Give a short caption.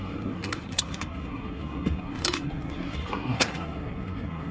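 A boat's motor running steadily: a low rumble with a steady hum over it, and scattered light clicks and knocks.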